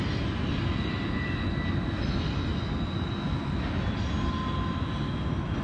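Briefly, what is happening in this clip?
Freight train rolling past with a steady low rumble, and faint thin high tones above it.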